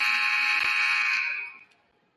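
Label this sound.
scoreboard horn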